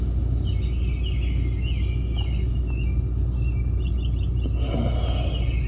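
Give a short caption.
Birds chirping faintly.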